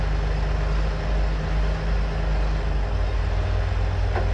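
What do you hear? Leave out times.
John Deere 850J crawler dozer's diesel engine running loud and close.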